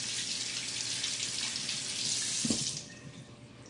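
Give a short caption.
Kitchen sink faucet running, water splashing over a sealed glass jar as its outside is rinsed off.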